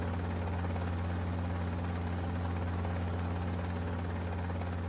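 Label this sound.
drone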